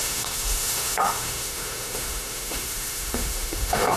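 Flour-dredged chicken pieces searing in a frying pan, a steady sizzle. A couple of sharp clicks early on and a short clatter near the end.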